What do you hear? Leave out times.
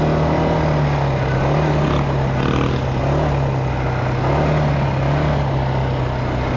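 ATV (quad bike) engine running under the rider, its pitch rising as the throttle opens and falling as it closes.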